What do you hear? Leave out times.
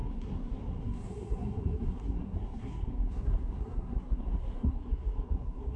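Wind buffeting the microphone: a low, uneven rumble that grows slightly louder.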